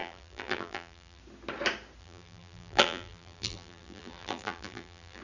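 Irregular clicks and knocks of pliers on a nut and bolt and of handled plastic panels while a load-bearing hinge bolt is tightened. A sharp click about three seconds in is the loudest.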